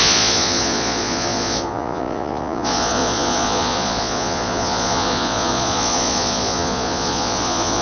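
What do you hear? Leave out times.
Compressed-air paint spray gun with a 1.3 mm nozzle spraying HS clear coat thinned 10%, a steady hiss of air and atomised lacquer.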